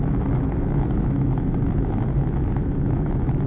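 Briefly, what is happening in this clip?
Loud, steady wind noise rushing over the microphone of a camera on a bicycle moving at about 35 to 40 km/h.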